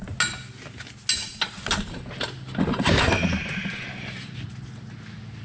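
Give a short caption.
Irregular metallic clicks and clinks of a hand tool working a radiator hose clamp loose.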